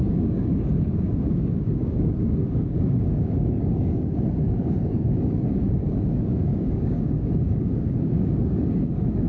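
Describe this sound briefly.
Steady cabin noise inside an Airbus A320-family jet airliner climbing after takeoff: the deep, even rush of the jet engines and airflow, heard from a window seat over the wing.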